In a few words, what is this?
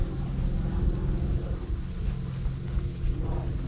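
cricket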